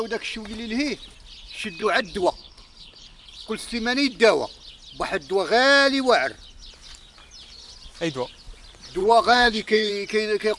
Laâssilat, Maroc - Habitants parlent du fléau des cochenilles
Des habitants du hameau parlent de l'arrivée du fléau des cochenilles. Les animaux les mangent et deviennent rouge.
Son pris par Kaïs et Mina.
Nnass mn lhameau kay char7o 3ala lmossiba dial 7achara. Al7ayawan kay yakolhom o kay weli 7mar.
Province Nouaceur إقليم النواصر, Casablanca-Settat ⵜⵉⴳⵎⵉ ⵜⵓⵎⵍⵉⵍⵜ-ⵙⵟⵟⴰⵜ الدار البيضاء-سطات, 28 February 2021, 16:00